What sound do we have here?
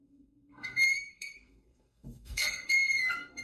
Sound effects > Other mechanisms, engines, machines
METLFric-Samsung Galaxy Smartphone, CU Movements, Squeaks, Squeals Nicholas Judy TDC
Metal movements, squeaks and squeals.
squeak, Phone-recording, squeal, movement, metal